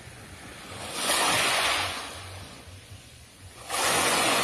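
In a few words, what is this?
sea waves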